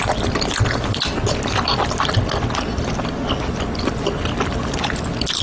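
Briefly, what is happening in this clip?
Close-miked eating of seafood jjamppong: steady wet chewing and biting with many small mouth clicks, broken by a few louder bites.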